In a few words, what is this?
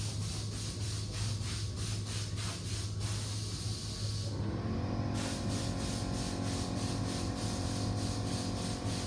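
spray gun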